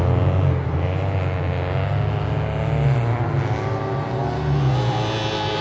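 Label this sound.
race car engines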